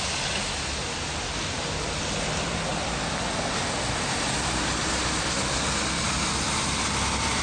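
Steady rain hiss on a wet street, with a low rumble underneath that grows slowly louder through the clip.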